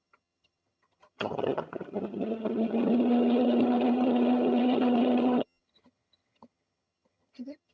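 Electric mixer-grinder running with its jar lid held down, grinding a wet paste: the motor starts abruptly, its hum settles to a steady pitch after a moment, runs for about four seconds and cuts off suddenly.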